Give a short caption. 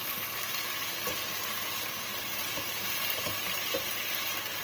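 Ginger-garlic paste sizzling steadily as it fries in hot oil in a non-stick pot. A spatula stirs it, and a few brief ticks come from the spatula scraping and knocking the pan.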